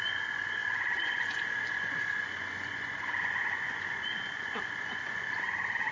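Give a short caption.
Night chorus of frogs: a steady high trill.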